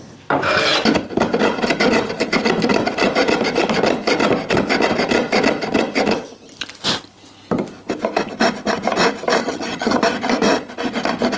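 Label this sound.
hand plane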